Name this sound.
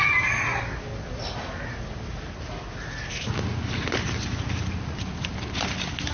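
rooster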